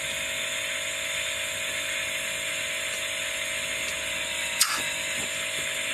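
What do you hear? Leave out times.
Gas torch flame hissing steadily as it heats a copper cabochon for keum boo.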